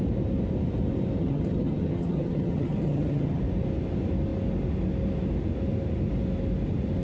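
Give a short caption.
Airliner cabin noise during the climb after takeoff: a steady rumble of engines and airflow with a constant hum on top.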